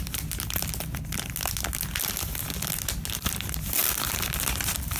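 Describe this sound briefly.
Clear plastic packaging bag crinkling and crackling in irregular bursts as hands open it and slide out doll shorts on a plastic hanger.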